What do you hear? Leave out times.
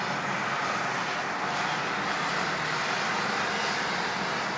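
Steady noise of dense highway traffic heard from high above: a continuous, blended wash of many vehicles' engines and tyres.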